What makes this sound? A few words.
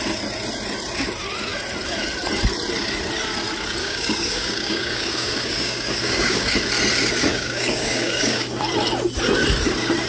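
RC car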